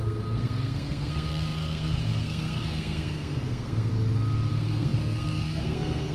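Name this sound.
reversing alarm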